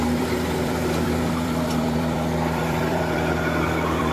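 Kubota DC-105X crawler rice combine harvester running steadily while cutting and threshing rice, a constant machine drone with low, even engine tones.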